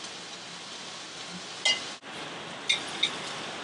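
Eggs sizzling in a frying pan, a steady soft hiss, with a sharp utensil click about two seconds in and two lighter clicks near the end.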